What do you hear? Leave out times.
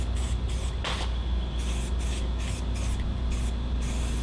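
Aerosol spray can of Krylon red oxide primer hissing in short repeated passes.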